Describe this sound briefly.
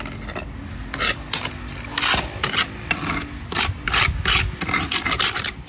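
A small metal hand shovel scraping over brick, working gritty fast-setting concrete mix into the joints between the step bricks.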